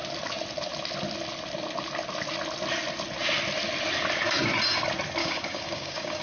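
A pot of noodles boiling steadily on a gas stove, with a brief clatter of metal about four seconds in.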